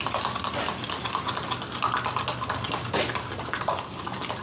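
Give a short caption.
Acrylic paint being stirred together with Floetrol pouring medium in a container, the stirrer clicking and scraping irregularly against the sides.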